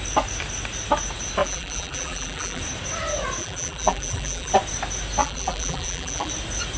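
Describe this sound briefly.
Crickets trilling steadily in a high, evenly pulsing chirp.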